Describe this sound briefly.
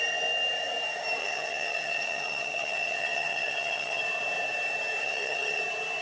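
McAllister tub vacuum cleaner running steadily with a high motor whine as its wand picks up polystyrene beanbag beads from a carpet.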